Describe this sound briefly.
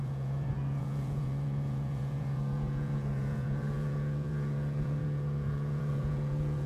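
Speedboat engine running at a steady speed, a constant low drone that holds the same pitch throughout, with wind buffeting the microphone.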